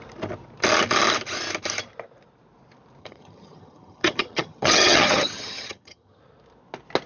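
Cordless impact wrench hammering the front wheel bolts loose, in two loud bursts of about a second and a half, one about half a second in and one about four and a half seconds in, with a few short mechanical clicks between them and near the end.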